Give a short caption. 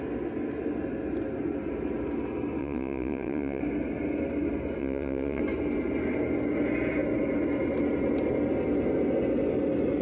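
Model diesel train running past on layout track.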